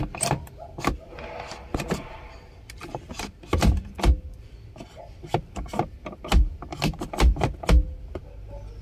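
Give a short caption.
Sharp metallic clicks and rattles in irregular clusters from the automatic transmission shifter assembly being worked by hand, its linkage just secured with copper wire after it had come loose.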